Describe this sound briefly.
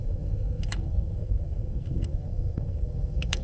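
A steady low rumble, with short sharp clicks and light clinks scattered irregularly through it.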